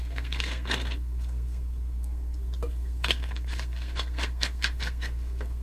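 Scattered short clicks and taps, a few close together in the second half, over a steady low electrical hum.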